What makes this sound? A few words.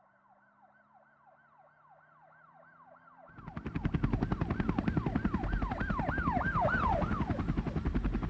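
helicopter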